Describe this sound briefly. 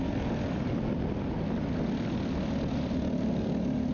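A Briggs & Stratton LO206 kart engine, a 206 cc single-cylinder four-stroke, running hard and close up as the cadet wing kart laps a dirt oval. Its note stays nearly steady, with slight rises and dips in pitch through the lap.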